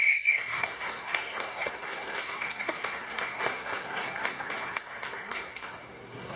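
A loud two-note whistle of about half a second, then audience applause with separate hand claps heard in it, fading slightly near the end.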